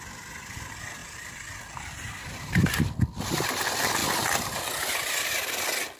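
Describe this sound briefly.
Homemade RC car running over gravel and rough dirt: stones crunching and scraping under the tyres, with occasional knocks as it bumps over rocks.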